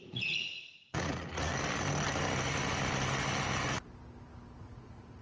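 A power drill running for about three seconds, cutting through drywall. It starts and stops abruptly.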